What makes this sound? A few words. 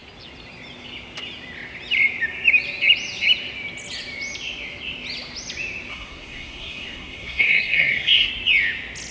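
bird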